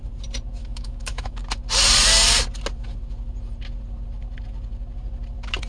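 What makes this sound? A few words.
power drill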